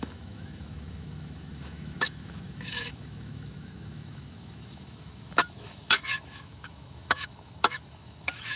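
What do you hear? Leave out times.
Metal spatula scraping and tapping on a plate while breaking up and fluffing freshly steamed puttu: irregular sharp clicks with a few short scrapes, over a low steady hum.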